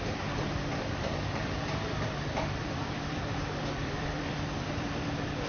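Diesel engine of heavy lifting machinery running steadily at a constant low hum, as the crane works on the salvage.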